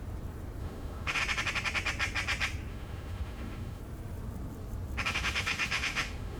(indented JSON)
{
  "title": "Saint-Martin-de-Nigelles, France - Anxious magpie",
  "date": "2018-07-19 10:50:00",
  "description": "Near the nest, an anxious magpie, because I stay here since ten minutes without moving.",
  "latitude": "48.62",
  "longitude": "1.60",
  "altitude": "130",
  "timezone": "Europe/Paris"
}